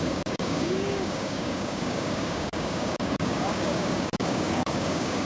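Loud, continuous rush of breaking surf and whitewater, broken by several brief dropouts.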